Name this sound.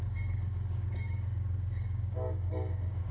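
passenger train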